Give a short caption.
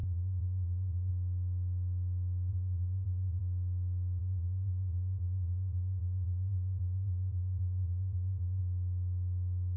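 A Fender bass guitar amplifier, turned face-up, plays one steady, loud, very low bass tone with faint higher overtones.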